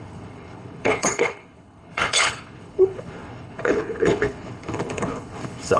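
Several sharp clinks of a spoon against a glass jar about one and two seconds in. From about four seconds, the jar's screw-top lid is put on and twisted shut with a run of small rattling clicks.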